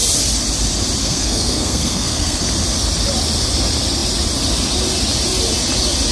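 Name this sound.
insects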